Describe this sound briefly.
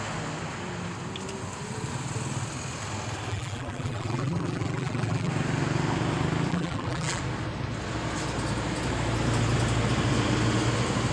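Passing road traffic.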